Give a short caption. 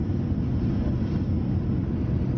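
Steady low rumble inside a jet airliner's cabin in flight: engine noise and airflow, with a few faint high steady whines over it.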